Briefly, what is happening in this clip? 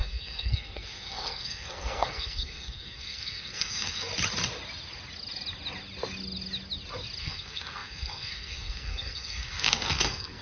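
African elephant calf pulling up and munching grass close by: intermittent rustling rips.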